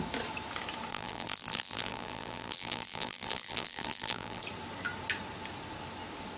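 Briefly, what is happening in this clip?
Water dripping and splashing off an anodized aluminum ball as it is dipped in and lifted out of a bucket of rinse water.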